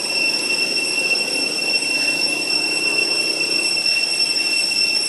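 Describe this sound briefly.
Steady, unbroken high-pitched drone of cicadas, holding one even pitch, over a low rumble.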